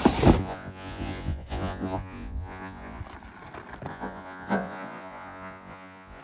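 Rustling and knocking of a game bag being pushed into an e-bike's saddle bag for about two seconds. Then a faint rolling noise from the loaded e-bike riding on dirt, with one sharp click partway through.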